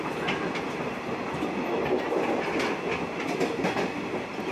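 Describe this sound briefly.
Electric commuter train running at speed, heard from inside the carriage: a steady rumble of wheels on the rails with occasional sharp clicks from the track.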